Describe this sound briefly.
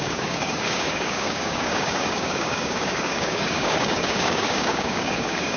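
MH-60 Seahawk helicopter hovering low overhead: a steady rush of rotor and turbine noise mixed with rotor-downwash wind on the microphone.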